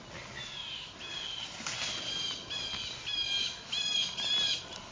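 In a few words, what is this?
bird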